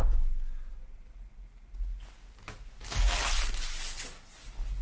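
Trading cards and plastic card packaging being handled: a sharp knock at the start, then a crinkling, tearing noise about three seconds in, like a pack wrapper being ripped open.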